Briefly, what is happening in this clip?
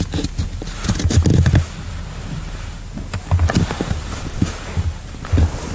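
A guinea pig scrabbling about under bed blankets: irregular soft patter and rustling of fabric.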